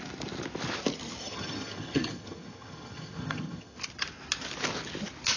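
Small plastic clicks and rustling of nylon webbing as fingers work and rock a plastic sternum-strap slider onto its track on a backpack shoulder strap, with one sharp click near the end.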